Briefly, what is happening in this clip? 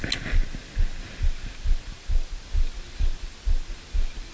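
Fishing reel being cranked to retrieve a topwater lure.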